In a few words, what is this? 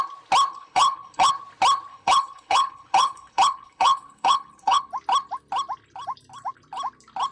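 waterhen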